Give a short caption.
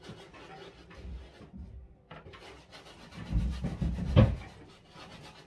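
Medium-bristle brush scrubbing the Boost foam midsole of a sneaker in quick back-and-forth strokes, in four spells with short pauses between them.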